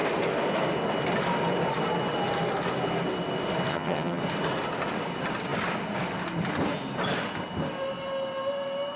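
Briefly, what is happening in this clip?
R42 subway train running on an elevated steel track and slowing into a station: a motor-and-gear whine that falls in pitch as the train brakes, over steady rail and wheel noise, with a quick run of clicks from the wheels over rail joints later on.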